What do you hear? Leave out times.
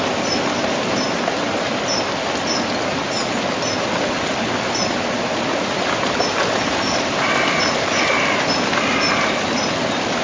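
Steady rain falling.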